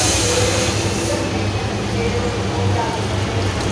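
A steady low hum with a faint hiss, and faint voices in the background.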